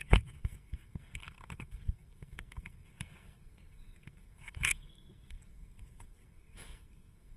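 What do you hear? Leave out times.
A badger nosing and rubbing right against a trail camera: its fur and claws scrape and rustle on the casing.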